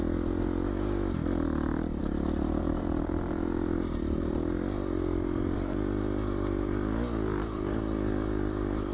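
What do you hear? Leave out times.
KTM 350 EXC-F dirt bike's single-cylinder four-stroke engine running hard under load on a steep hill climb, its revs dipping and picking up again several times.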